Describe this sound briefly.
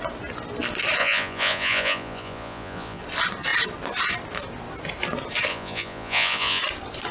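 Clear plastic bags crinkling and paper lacing boards rustling as they are handled, with a shoelace scraping as it is pulled through the punched holes. The sound is a run of irregular, scratchy rustles.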